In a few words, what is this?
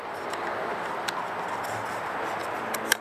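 roof rack cap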